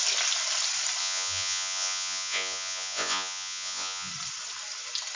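Chopped onion sizzling in hot spiced oil, the start of frying for a tempering, while a wooden spatula stirs it and scrapes the pot a few times. The sizzle slowly dies down.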